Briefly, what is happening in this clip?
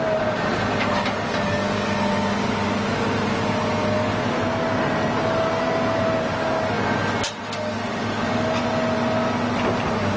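John Deere 690 excavator's diesel engine and hydraulics working under load, heard from the cab.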